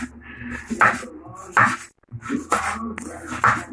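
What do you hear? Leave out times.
Kitchen knife slicing a raw carrot into rounds on a wooden cutting board.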